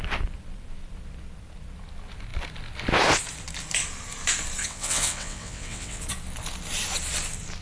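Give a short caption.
Short scratchy rustles over a low steady rumble.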